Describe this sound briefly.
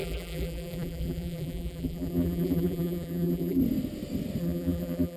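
Strong wind buffeting the microphone, an uneven rumble.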